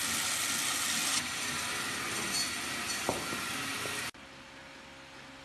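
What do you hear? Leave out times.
Bandsaw running and cutting through a thick hardwood block.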